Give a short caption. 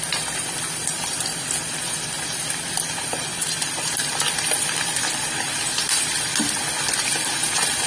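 Breaded chicken skin deep-frying in hot oil in a saucepan: a steady sizzle with frequent sharp crackles and pops. It grows louder as more pieces are added to the oil.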